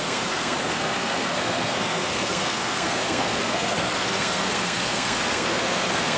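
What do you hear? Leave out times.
Concrete mixer truck pouring concrete down its chute onto a rebar slab: a steady, even rushing noise.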